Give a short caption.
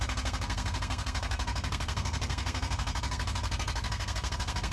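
An engine running steadily, with a fast, even throb.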